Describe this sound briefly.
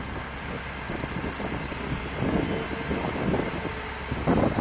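Crane engine idling steadily.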